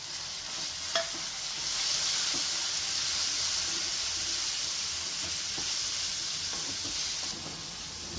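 Onions, tomatoes and freshly added ground spices sizzling in oil in a nonstick pan while a spatula stirs them. The sizzle swells about a second in and eases off near the end.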